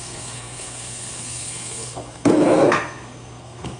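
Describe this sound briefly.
Curry chicken sizzling in a covered pot, a steady hiss, while seasoning bottles and jars are handled on the counter.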